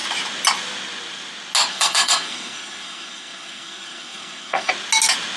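Metal spoon clinking against a white ceramic bowl as a thick ranch dressing is stirred. There is a single clink about half a second in, a quick run of four clinks about one and a half seconds in, and another short run near the end.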